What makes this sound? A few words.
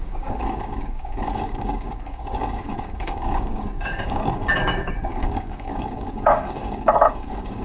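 coffee percolator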